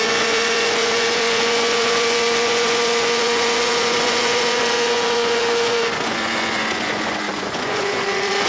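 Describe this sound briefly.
Motorcycle engine running hard at road speed over rushing wind, its pitch creeping slowly upward and breaking or stepping abruptly several times.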